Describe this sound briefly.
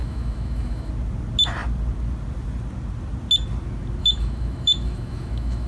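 Mitsubishi GOT2000 HMI touchscreen giving a short, high beep for each key pressed on its on-screen keyboard as a login name and password are typed.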